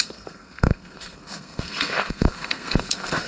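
Irregular light clicks and knocks of equipment being handled, more frequent in the second half.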